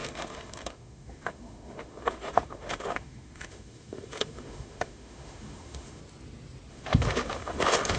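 Lava rocks in a planter bowl clicking and scraping against each other as a hand moves them: scattered single clicks, then a louder, denser run of crunching and scraping near the end.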